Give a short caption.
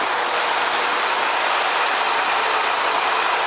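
A train rolling along the rails at a station.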